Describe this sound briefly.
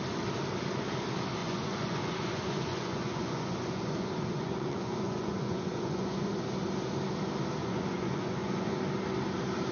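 John Deere 8R tractors' diesel engines and the KMC peanut pickers they pull, running steadily under load.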